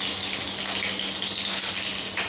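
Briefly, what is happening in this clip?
Ghee heating in a hot aluminium kadhai, sizzling with a steady crackling hiss and a few small pops.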